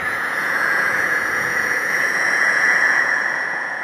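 A long, slow breath, hissing with a steady whistle-like tone, that swells and then slowly fades.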